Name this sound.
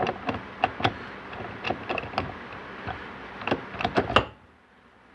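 transmission gears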